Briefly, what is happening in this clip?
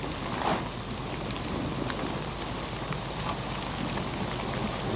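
Steady rain falling as an even hiss.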